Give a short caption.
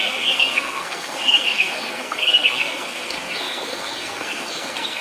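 Many small birds chirping and twittering in a dense chorus over a steady background hiss.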